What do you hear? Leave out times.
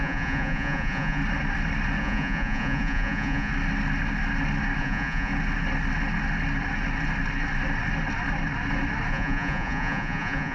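Dirt-track race car's engine idling steadily, heard from inside the cockpit.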